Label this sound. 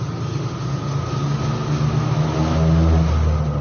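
vehicle engine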